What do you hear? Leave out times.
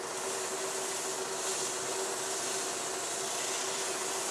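120-grit foam-backed sandpaper sanding a wooden ball spinning on a wood lathe. The sanding comes in long loud stretches.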